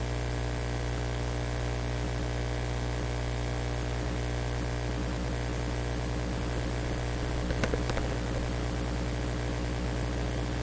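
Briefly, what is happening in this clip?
Loud, steady electrical mains hum and buzz with many overtones, picked up in the recording's microphone line.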